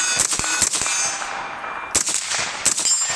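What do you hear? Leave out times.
Suppressed BCM 11.5-inch short-barreled AR rifle firing.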